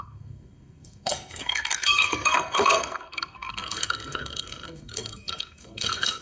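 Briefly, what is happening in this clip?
Ice cubes and a long spoon clinking against a tall glass as iced coffee is stirred.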